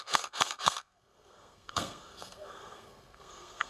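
Airsoft rifle firing rapid single shots, about four a second, which stop suddenly about a second in; a single sharp crack follows about a second later.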